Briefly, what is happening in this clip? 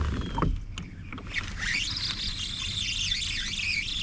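Water splashing and sloshing around a kayak while a hooked fish is fought, with a few sudden louder splashes.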